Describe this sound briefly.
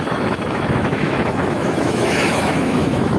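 Wind buffeting the microphone: a loud, steady low rush.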